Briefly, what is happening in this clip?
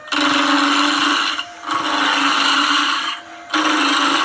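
Roughing gouge cutting into a square wood blank spinning on a lathe, knocking off the corners.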